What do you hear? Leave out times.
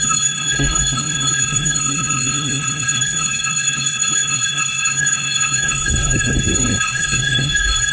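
Railway level crossing warning bell ringing continuously as its red lights flash for an approaching train, a steady bright ring that starts abruptly and holds unchanged. A few brief low rumbles sound underneath.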